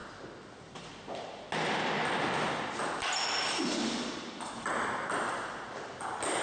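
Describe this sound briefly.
A table tennis ball knocking off bats and the table in a string of sharp, irregularly spaced clicks, each ringing on in the hall's echo.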